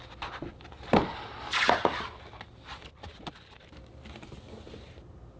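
Glossy photobook pages and large photo prints being flipped and handled: a series of crisp paper flaps and rustles, the loudest about one and a half seconds in, fading to softer rustling later.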